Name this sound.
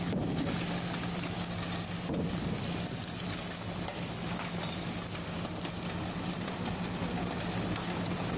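garbage truck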